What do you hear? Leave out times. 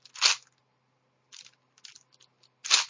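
Plastic layers of a Witeden 3x3x9 cuboid puzzle being turned rapidly by hand.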